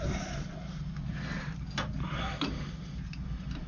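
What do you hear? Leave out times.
Scattered metallic clicks and clinks of a socket wrench on a long extension bar undoing the bolts of a PRM260 gearbox's hydraulic pump, over a low steady hum.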